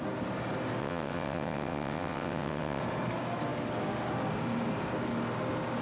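Motorised outrigger boat's engine running steadily at cruising speed.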